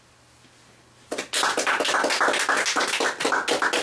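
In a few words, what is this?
applause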